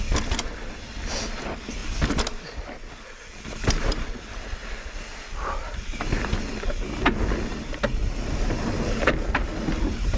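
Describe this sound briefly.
Full-suspension mountain bike descending a loose, dusty dirt trail at speed: a steady rush of wind on the microphone and tyre noise on gravel, with frequent sharp clatters and knocks from the bike rattling over bumps.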